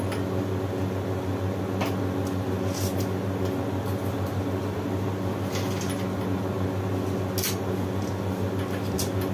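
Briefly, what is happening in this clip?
Steady low mechanical hum that does not change, with a dozen or so scattered sharp clicks and taps over it.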